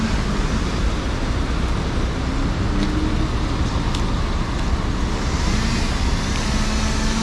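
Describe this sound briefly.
Steady road traffic: a continuous low rumble of passing cars and buses, with engine hum rising and falling as vehicles go by.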